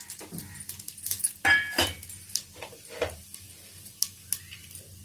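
A steel bowl clinking and tapping against a metal pressure cooker as whole spices are tipped into hot oil: a run of scattered sharp clicks and knocks that dies away near the end.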